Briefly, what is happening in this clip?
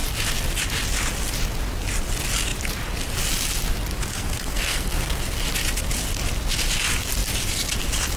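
Dry sand-cement lumps crumbling and being crushed between bare hands: a steady gritty crunching full of small sharp crackles, with loose sand and powder pouring onto a gravelly bed.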